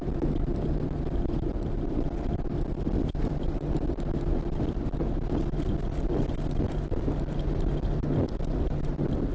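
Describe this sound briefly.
Bass boat's outboard motor running steadily at high speed, about 68 mph, with wind on the microphone.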